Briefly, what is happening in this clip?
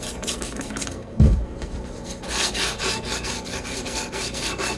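Wet 400-grit sandpaper rubbing by hand in quick back-and-forth strokes over the clear top coat of a glitter tumbler: a light wet sanding to knock down bumps in the finish.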